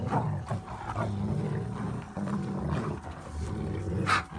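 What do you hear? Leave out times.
German Shepherds growling in play as they tug on a rope toy: a low, rumbling growl in long runs.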